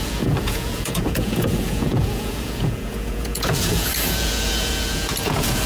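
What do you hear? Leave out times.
Volkswagen T4 camper van heard from inside the cabin while driving: a steady low engine and road rumble, with scattered knocks and clicks over it.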